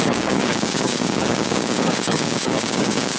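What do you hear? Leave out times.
Home-built spark gap Tesla coil running: a loud, unbroken, rapid crackling buzz from its sparks and spark gap.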